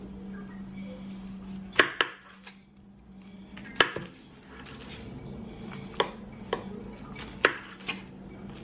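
Dishes and metal utensils clattering: scattered sharp clinks and knocks, about nine in all, over a steady low hum. The sound cuts off abruptly to silence near the end.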